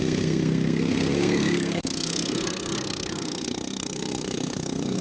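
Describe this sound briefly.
Racing riding lawn mower engines running hard, their pitch rising and falling as the mowers drive the course.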